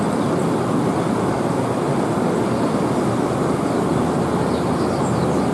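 A steady low rumble that holds level throughout, without clear tones or distinct strokes.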